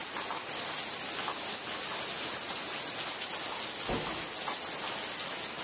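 Heavy rain falling steadily, a constant hiss, with one dull thump about four seconds in.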